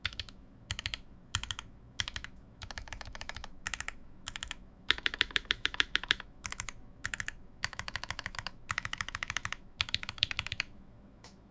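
Typing on a Mesa TKL mechanical keyboard with lubed JWK Giant v4 switches, a stainless steel plate and GMK keycaps: bursts of rapid keystrokes with short pauses between them, then one lone keystroke near the end.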